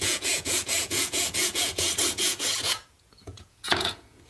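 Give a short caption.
Fine-toothed handsaw cutting across a wooden dowel held in a guide block.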